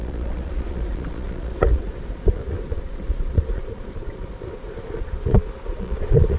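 Muffled underwater sound picked up by a waterproofed action camera while snorkeling: a low rumble that fades about one and a half seconds in, a faint steady hum, and a scattering of sharp knocks and thumps, the loudest two close together near the end.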